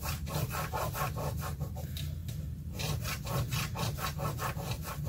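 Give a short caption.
A coin scratching the coating off a scratch-off lottery ticket.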